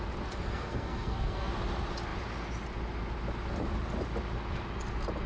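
Bucket truck's engine running steadily as a low rumble. A few louder low thumps on the microphone near the end.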